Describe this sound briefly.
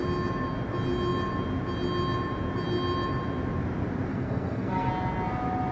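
Montreal Metro MR-73 train at the station, a steady loud rumble.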